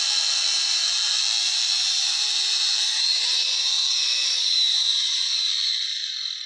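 Wonder Cut angle grinder with an abrasive cutting disc grinding through an iron pipe in a loud, steady, hissing whine. Partway through, the disc comes off the pipe and runs free, and the sound dies away near the end.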